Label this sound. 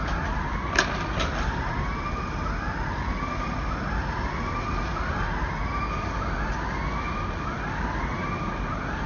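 siren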